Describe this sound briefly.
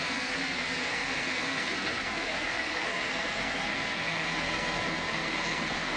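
Large log band sawmill running steadily, its motor and blade giving a continuous hum and whine over a hiss.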